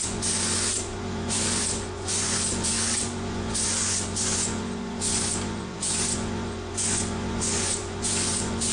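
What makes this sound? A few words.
paint sprayer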